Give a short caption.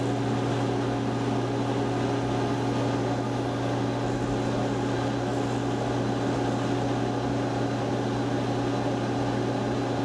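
CNC vertical milling machine running a program in automatic mode: a steady machine hum with a low drone, as the axes move a marker held in the spindle across paper.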